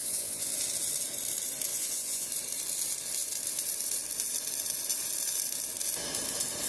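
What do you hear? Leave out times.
MIG welding arc burning metal-cored wire under shielding gas, running continuously as a weld is laid.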